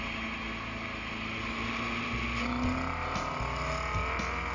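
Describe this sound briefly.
Onboard sound of a Formula Renault 2.0 single-seater's four-cylinder engine at racing speed.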